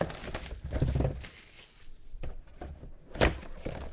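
A cardboard trading-card hobby box being handled and opened by hand: irregular rustling and scraping of cardboard and packing, with a sharp knock about three and a half seconds in.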